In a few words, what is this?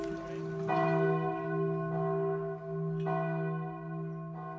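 church bell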